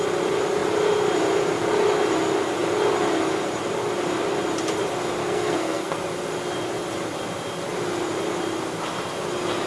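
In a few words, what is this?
welding machine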